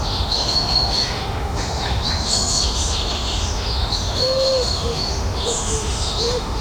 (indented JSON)
{
  "title": "River Frome, Dorchester, UK - Sounds of the riverside on a Sunday morning",
  "date": "2017-06-18 05:45:00",
  "description": "Sat on a bench at 5.45 on a Sunday morning. A dog walker passes and says something. Other sounds are wildlife and the A35 in the distance.",
  "latitude": "50.72",
  "longitude": "-2.44",
  "altitude": "59",
  "timezone": "Europe/London"
}